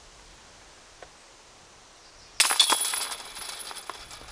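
A disc golf disc striking the chains of a metal basket about two and a half seconds in: a sudden metallic jangle and rattle of chains with a high ringing, fading out over about two seconds.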